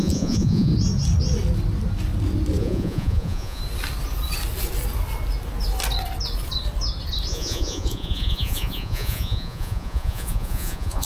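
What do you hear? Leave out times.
Small birds chirping and trilling, with gusts of wind rumbling on the microphone and scattered clicks and rustles from tent poles, clips and bags being handled.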